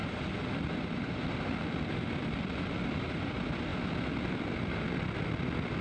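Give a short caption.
Daelim Daystar 125cc V-twin motorcycle running at road speed, its engine mixed with a steady rush of wind and road noise.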